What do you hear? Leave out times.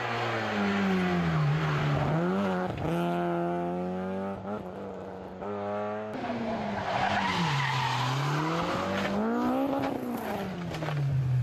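Several small front-engined rally hatchbacks, among them a Citroën Saxo and a Peugeot 208, driven flat out on a tarmac stage one after another. The engines rev up and drop sharply again and again through gear changes and corners.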